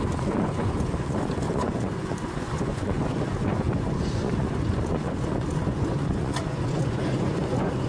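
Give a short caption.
Steady wind buffeting the microphone of a camera on a moving road bicycle, over the rumble of riding on asphalt.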